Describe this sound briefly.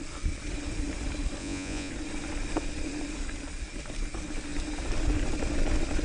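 Riding noise of a hardtail mountain bike going downhill on dirt singletrack: tyres rolling over packed dirt and loose stones, wind on the microphone and the bike rattling over bumps.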